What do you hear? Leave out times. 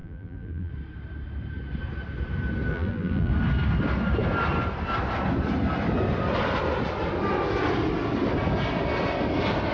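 Boeing 737 jet engines at takeoff power as the airliner climbs out and passes overhead.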